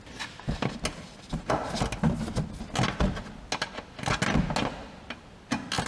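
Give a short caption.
Cordless drill-driver backing out the screws of a car's plastic wheel-arch liner in short runs of the motor.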